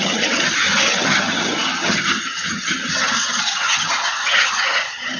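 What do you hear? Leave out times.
Pressure washer jet spraying water.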